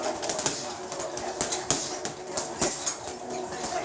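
Punches from 20-ounce Ringside boxing gloves landing on a hanging heavy bag: several sharp thuds at an irregular pace, the strongest near the middle, over a steady background drone.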